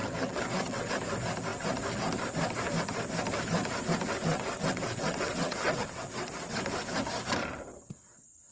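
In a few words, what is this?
hand saw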